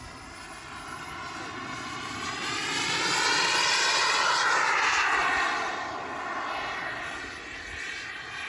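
Radio-controlled IAD Designs Serpent model jet making a pass: its engine noise swells to a peak about three and a half to four and a half seconds in, the pitch of its tones dropping as it goes by, then fades as it flies away.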